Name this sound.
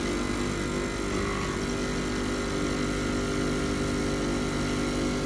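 AC compressor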